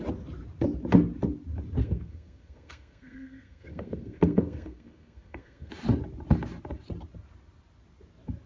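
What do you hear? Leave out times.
Handling noise of an Air Jordan 11 sneaker being picked up off a cardboard shoebox and turned over in the hand: bouts of rustling, taps and light knocks of the shoe against the box.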